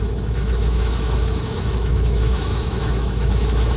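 Quick-cook grits poured into a stainless saucepan of hot milk and water and stirred with a silicone whisk, over a steady low rumble.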